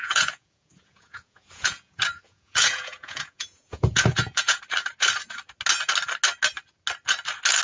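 Steel brush-cutter blade and its mounting cup on a Stihl trimmer's gearbox shaft clinking and scraping as they are shifted by hand to seat the blade: a string of short metallic clicks, sparse at first and coming thicker from about two and a half seconds in.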